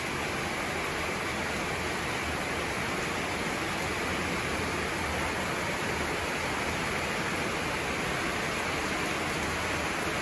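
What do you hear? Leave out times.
Heavy rain pouring steadily, a dense even hiss.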